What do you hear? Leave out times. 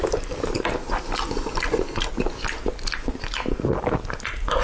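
Close-miked eating sounds: noodles in thick black bean sauce being slurped up and a sauce-glazed piece of grilled fish being bitten into, with wet chewing in between.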